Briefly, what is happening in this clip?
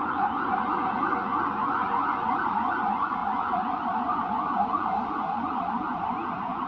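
Emergency vehicle siren on a city street.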